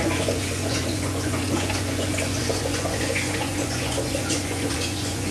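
Aquarium equipment humming steadily, with soft bubbling and dripping of water in the tank.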